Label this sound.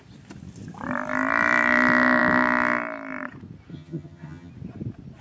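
buffalo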